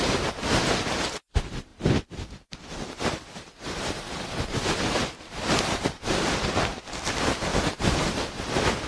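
Ear-cleaning ASMR sounds on a binaural dummy-head microphone: irregular swishing and rustling strokes rubbing close against the ear, some much louder than others.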